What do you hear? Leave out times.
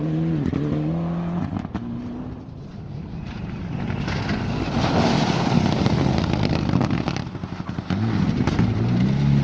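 Mitsubishi Lancer Evolution rally cars' turbocharged four-cylinder engines revving hard on a gravel stage, the pitch climbing and dropping through quick gear changes, with tyre and gravel noise. Three separate passes, each building up and fading away.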